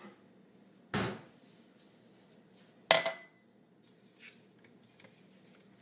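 A drinking glass set down on a hard counter about three seconds in, a sharp clink that rings briefly. A duller knock comes about a second in, and there are small handling clicks near the end.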